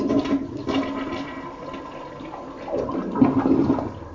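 American-Standard toilet flushing: water rushes into the bowl, eases, swells again about three seconds in with the bowl draining, then fades near the end. A test flush after fitting a new flapper.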